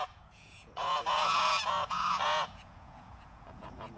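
Domestic geese honking: one call right at the start, then a loud run of honks from about a second in that lasts over a second and a half.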